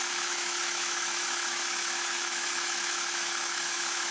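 Budget portable air compressor running steadily, supplying air to a Stuart S50 model steam engine that is turning over on compressed air.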